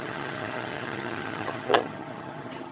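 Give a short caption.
Small cooling fan on a Peltier module's heatsink running with a steady hum.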